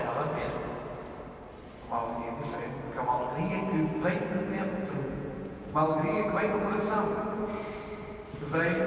Santo Ildefonso, Portugal - Igreja da Trindade, Porto
Recorded inside Trindade Church in Porto.
Liturgical singing and sermon about happiness and christmas:
"O coração e os olhos são dois amigos leais, quando o coração está triste logo os olhos dão sinais" Luís Otávio
Zoom H4n